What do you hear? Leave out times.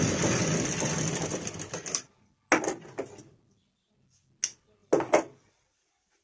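Bharat sewing machine running steadily as it stitches a shirt seam.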